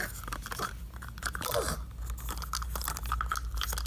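Crinkling and crunching of a plastic wrapper handled close to the microphone: a run of irregular crackles and clicks.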